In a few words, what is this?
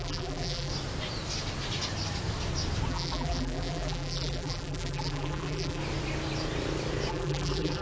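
birds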